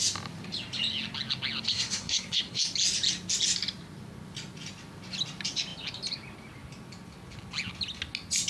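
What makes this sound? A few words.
budgerigar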